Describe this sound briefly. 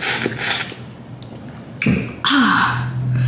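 Close-up eating of boiled crawfish: a quick string of cracks and wet sucking sounds as shells are broken and a crawfish head is sucked.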